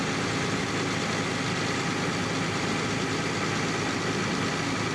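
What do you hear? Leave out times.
Heavy-equipment diesel engine idling steadily, heard up close in the open engine bay.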